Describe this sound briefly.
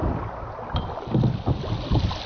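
Paddling a small boat on a river: water splashing and dripping, with irregular knocks and clicks of the paddle against the water and hull.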